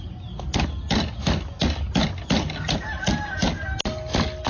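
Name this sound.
mortar and pestle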